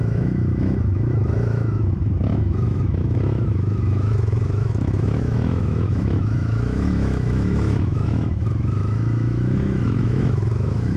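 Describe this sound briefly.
Trail motorcycle engine running at low revs while being ridden slowly along a narrow dirt track, the revs rising and falling a little with the throttle. There are occasional knocks from the bike over the rough ground.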